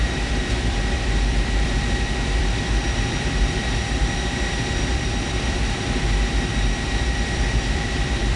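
Aircraft generator running steadily, powering the test harness: a loud, even rush with several constant high whining tones.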